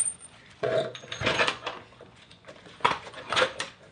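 Steel suspension parts being handled on a concrete floor: a sharp metallic clink with a brief ring at the start, then bursts of clunking and clatter about a second in and again around three seconds in as the lower control arm and knuckle assembly is moved.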